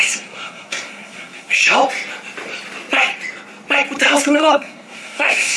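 A series of about six short whimpering, dog-like cries, several sliding down in pitch, with short pauses between them.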